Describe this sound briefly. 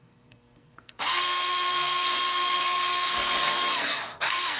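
Cordless drill with a fine bit spinning into a thin wooden strip on a wooden model hull.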